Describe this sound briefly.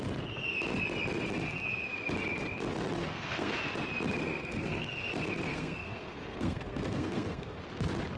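Fireworks display: a dense run of shell bursts and crackling bangs, one after another.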